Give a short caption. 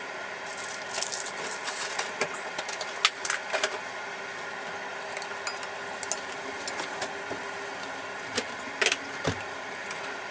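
Kitchen handling sounds: dishes and utensils clinking, tapping and being set down on the worktop at irregular moments.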